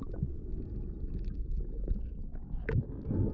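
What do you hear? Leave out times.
Underwater sound heard through a camera housing: a steady low water rush.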